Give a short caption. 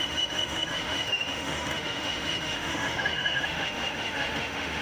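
Lathe with a carbide insert facing a steel disc whose outer zone is hardened.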